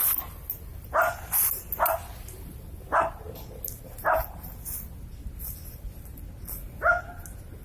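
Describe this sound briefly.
Short, separate animal calls, about nine in all.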